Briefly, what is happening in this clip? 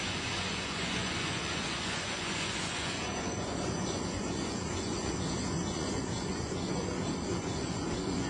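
Toilet roll and kitchen towel converting line running: a loud, steady machinery noise.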